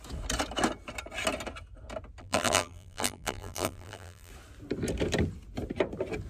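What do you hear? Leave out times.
Irregular knocks, clicks and scrapes of a knife and spoon against a wooden cutting board while avocado is cut, spread on bread and scooped.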